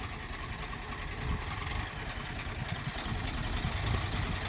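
Swaraj 744 XT tractor's three-cylinder diesel engine running at low revs under load, the driverless tractor pulling itself up a sandy slope in third low gear.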